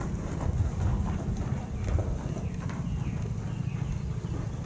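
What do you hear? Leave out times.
Horse trotting on sand arena footing: soft, regular hoofbeats, with a low steady rumble underneath.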